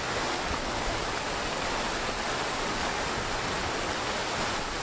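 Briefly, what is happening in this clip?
Water jets of a two-tiered dog fountain spouting and splashing into the basin: a steady, loud rush of falling water.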